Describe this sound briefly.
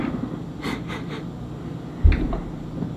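Soft sniffs and breaths at an oiled hand held to the nose.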